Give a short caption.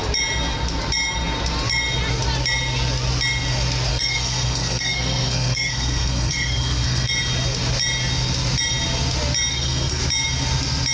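Canadian Pacific diesel locomotive pulling a train slowly into a station.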